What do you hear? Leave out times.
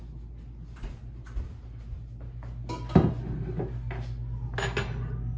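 Kitchenware being handled and set down at the stove.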